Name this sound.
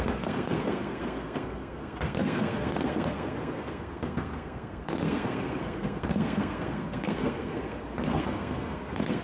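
fireworks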